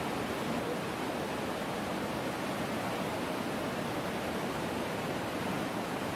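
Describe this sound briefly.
Whitewater rapids of a river canoe slalom course rushing steadily, an even, unbroken wash of water noise.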